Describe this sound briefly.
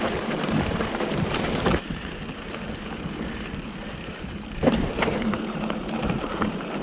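Mountain bike riding down a rough dirt and rocky trail: tyres crunching over gravel and stones, and the bike rattling and knocking over bumps. Wind buffets the handlebar-mounted camera's microphone.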